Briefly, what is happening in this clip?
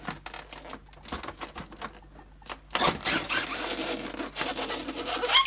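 Plastic evaporator cover panel inside a Samsung French door refrigerator being pried out of its clips. Sharp plastic snaps and clicks come first.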